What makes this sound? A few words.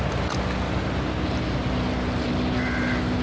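engine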